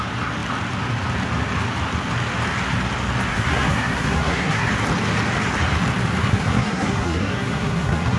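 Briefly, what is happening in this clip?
Model railway trains running on the layout: a steady motor hum with wheels ticking rhythmically over the rail joints.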